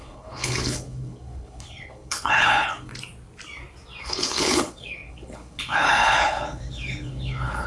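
A person slurping instant noodles off chopsticks: four noisy slurps about one and a half to two seconds apart, the second the loudest.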